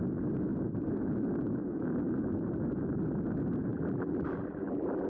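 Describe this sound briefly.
Wind of flight rushing over the camera microphone under a paraglider.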